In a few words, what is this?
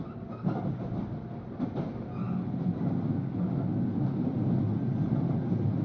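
electric train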